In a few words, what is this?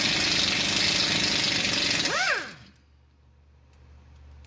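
ratchet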